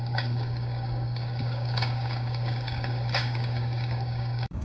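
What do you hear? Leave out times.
Electric fireplace log insert playing its simulated wood-fire crackle.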